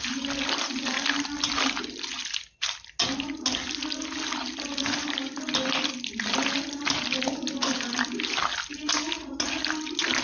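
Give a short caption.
A hand squishes and turns raw chicken pieces in a wet egg-and-masala marinade in a steel bowl, making irregular wet squelches and clicks.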